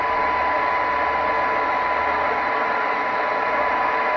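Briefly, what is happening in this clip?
Tram D-80 CB radio's speaker putting out a steady 1 kHz test tone through heavy receiver hiss. It is a weak generator signal held near the receiver's 12 dB SINAD sensitivity point.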